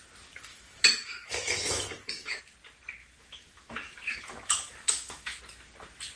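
Spoons and chopsticks clicking and scraping against bowls during a meal, a scatter of light irregular clinks, with a louder knock about half a second in.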